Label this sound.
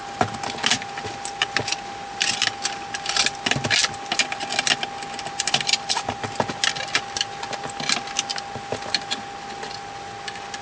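bar clamp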